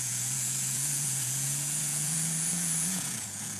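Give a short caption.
Light modified pulling tractor's multi-cylinder engine running flat out under load during a pull, its pitch wavering up and down.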